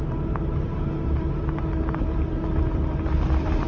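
A motor running at an unchanging pitch on a moving bike, with low wind rumble on the microphone and a few faint ticks.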